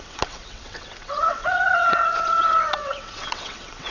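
A rooster crowing once: a single long call of about two seconds, starting a little over a second in, held level and trailing off at the end.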